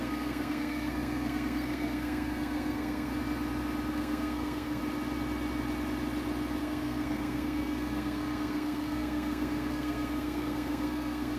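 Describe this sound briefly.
Engine of a passenger boat running at a steady, unchanging pitch, heard from on board.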